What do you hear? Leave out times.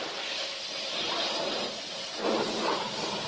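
High-pressure washer jet spraying water onto a mini excavator's body and tracks, the spray noise swelling and dipping as the wand moves over the machine.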